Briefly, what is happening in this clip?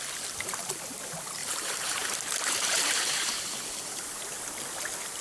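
Gentle waves lapping a rocky shore.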